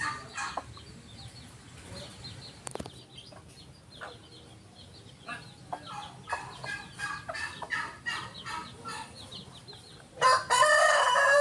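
Chickens clucking in short runs of quick calls. About ten and a half seconds in, a rooster crows: one loud, long, held call that is the loudest sound here.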